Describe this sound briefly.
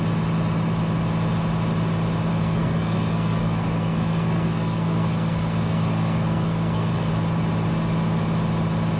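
Light aircraft's piston engine and propeller running steadily, a constant low drone that holds one pitch throughout.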